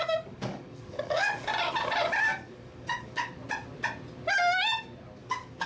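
A small mouth-blown instrument cupped in both hands plays improvised notes that bend up and down in pitch. A wavering phrase about one and a half seconds in gives way to a run of short, clipped notes, with another bent phrase near the end.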